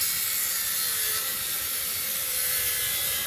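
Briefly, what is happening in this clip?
Circular saw cutting across a wooden 4x4 post.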